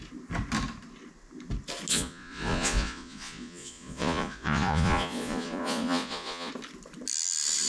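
Handling noises: a scatter of light taps and knocks from hands moving things on a wooden table and close to the camera, with a heavier knock about four and a half seconds in and a short rustle near the end.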